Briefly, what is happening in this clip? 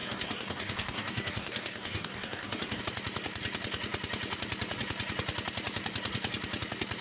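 Motorboat engine running steadily with a rapid, even beat.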